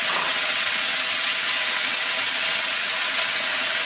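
Chanterelle mushrooms frying in a little sunflower oil in a pan: a steady, even sizzle.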